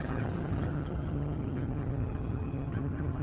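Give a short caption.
Steady low rumble of nearby engine and traffic noise, with faint scraping of a hand file on a metal key blank.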